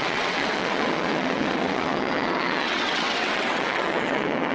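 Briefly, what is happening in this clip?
Formation of Red Arrows BAE Hawk T1 jets flying past with loud, continuous jet noise.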